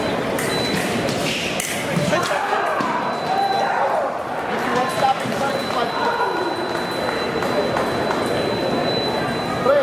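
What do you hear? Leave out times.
Busy fencing-hall ambience: voices echoing around a large hall, with scattered sharp metallic pings and a faint high steady tone that comes and goes.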